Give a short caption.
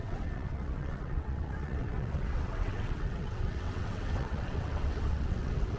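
Wind buffeting the microphone beside choppy river water, a steady low rumble, with a motorboat running as it crosses the river.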